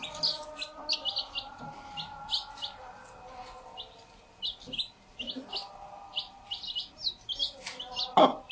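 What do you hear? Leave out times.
Young chicks peeping continuously in rapid short high chirps, with a broody hen clucking softly over them in low calls. A few sharp taps break in.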